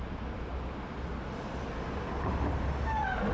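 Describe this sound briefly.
Steady rumble of city street traffic.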